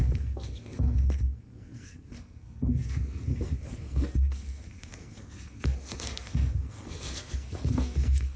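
Irregular soft thumps and scuffs of a basenji puppy pawing and mouthing small tennis balls on a rug, a bump every second or two.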